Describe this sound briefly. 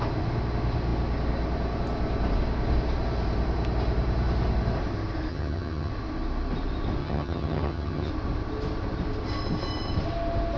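Diesel railcar running, with a steady engine drone and rail noise.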